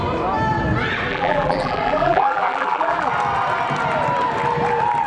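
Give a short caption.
Basketball game in a gym: the ball bouncing on the hardwood court, with spectators' and players' voices and shouts throughout.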